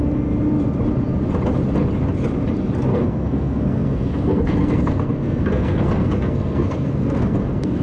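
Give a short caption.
Excavator's diesel engine running steadily under load, with frequent sharp clanks and knocks of steel and rock as it digs and loads.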